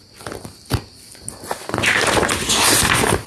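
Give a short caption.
Pages of a printed textbook being turned by hand: a couple of faint taps.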